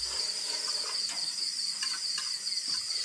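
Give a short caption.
Steady, high-pitched trilling chorus of night insects, with light clicks of spoons on plates.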